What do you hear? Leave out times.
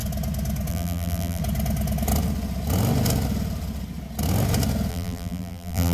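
Harley-Davidson Fat Bob 114's 1.9-litre Milwaukee-Eight V-twin idling steadily through a Cobra USA 2-into-1 exhaust.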